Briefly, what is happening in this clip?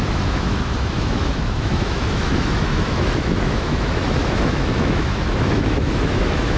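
Wind blowing hard across the microphone over the wash of choppy open-sea water. A loud, steady noise, heaviest in the low end, with no let-up.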